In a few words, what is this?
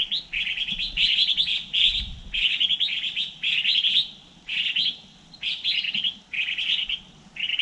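songbird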